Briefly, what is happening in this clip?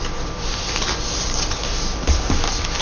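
Photocards being handled and flipped through by hand: faint clicks and paper rustling.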